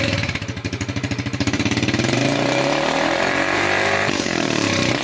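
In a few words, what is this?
motorcycle exhaust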